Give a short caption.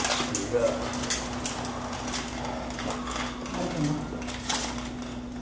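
Vertical window blinds being pushed aside and handled, their slats clattering in an irregular run of clicks and rattles over a steady low hum.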